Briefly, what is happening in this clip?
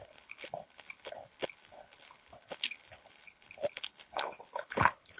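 Close-miked swallowing as someone drinks from a mug: a run of soft gulps and mouth clicks.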